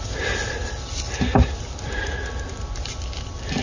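Mostly quiet handling of a wire, ring terminal and crimping tool, with one sharp click about one and a half seconds in.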